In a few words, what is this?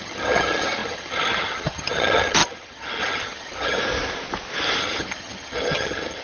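breathing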